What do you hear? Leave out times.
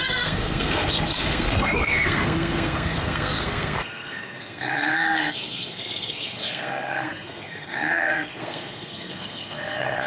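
Goats bleating over and over.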